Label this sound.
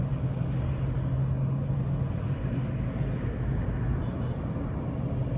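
turboprop aircraft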